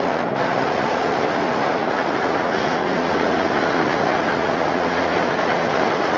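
Amtrak passenger train led by two F40PH diesel locomotives approaching: a steady rumble of the diesel engines and of wheels on the rails.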